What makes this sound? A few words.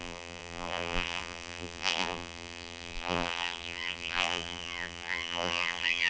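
rowing boat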